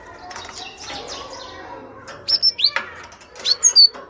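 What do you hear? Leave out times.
Caged great tit giving short, high, sharply rising call notes in scattered groups of two or three, with wing flutters and light clicks as it moves about the cage.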